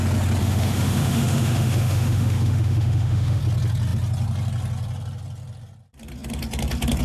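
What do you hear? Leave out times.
A Chevrolet Camaro's engine running with a steady, loud drone.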